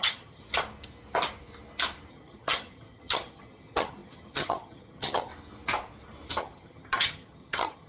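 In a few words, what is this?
clicking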